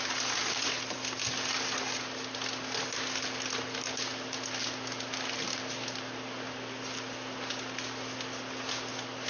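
Plastic bag liner crinkling and rustling as it is gathered and handled inside a cardboard box, with many small irregular crackles, over a steady low hum.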